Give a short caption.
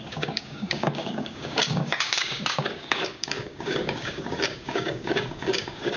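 Metal floor-lamp pole section being screwed by hand onto the next section: the threaded joint and the hand on the tube give a quick, irregular run of short scrapes and clicks.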